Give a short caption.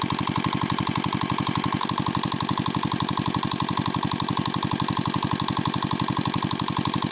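Small engine-driven water pump running steadily with a rapid, even firing beat, pumping water out of a pond through its hoses.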